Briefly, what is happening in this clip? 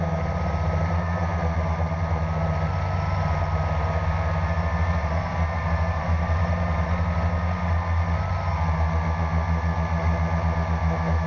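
Quadcopter drone's electric motors and propellers whirring, heard close from the camera mounted on the drone: a steady high whine that wavers slightly in pitch over a strong low hum.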